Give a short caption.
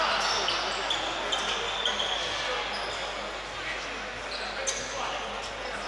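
Basketball-court ambience in a large sports hall: scattered voices of players and spectators echoing, with a basketball bouncing on the hardwood floor now and then.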